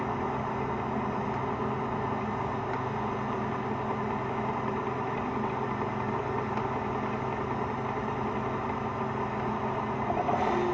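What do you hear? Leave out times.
T-72 tank's V-12 diesel engine running steadily, heard close up from a camera mounted on the tank.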